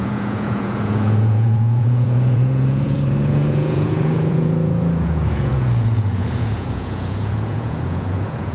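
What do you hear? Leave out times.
A motor vehicle passing close by: its engine note rises as it approaches.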